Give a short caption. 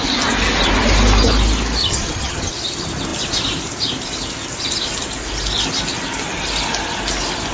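Steady rain with many small birds chirping over it. The rain swells louder.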